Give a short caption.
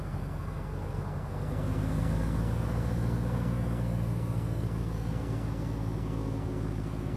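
Piper Super Cub's piston engine and propeller running at low ground power, heard from inside the cabin.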